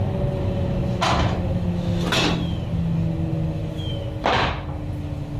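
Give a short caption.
Wooden boards set down with three sharp knocks, wood on wood.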